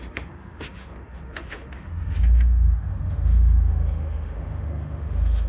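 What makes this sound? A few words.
strap handling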